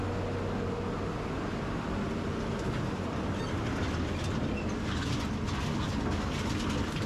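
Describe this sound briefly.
A heavy vehicle on the move: steady engine and road rumble whose low hum shifts in pitch now and then, with loose rattling and clanking throughout.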